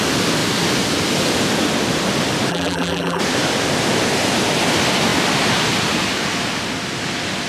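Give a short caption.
Heavy Mediterranean surf left by a storm, breaking on the beach in a continuous rush of water.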